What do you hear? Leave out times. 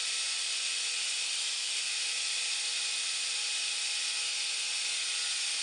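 DoAll toolpost grinder's freshly dressed wheel grinding a turning steel bushing on a lathe: a steady grinding hiss over the grinder's running motor.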